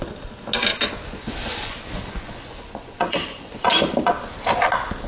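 Utensils clicking and clinking against bowls as vegetables and mushrooms are served into a bowl of noodle soup: several short, sharp taps at uneven intervals.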